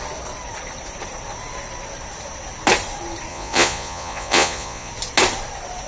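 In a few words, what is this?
chopping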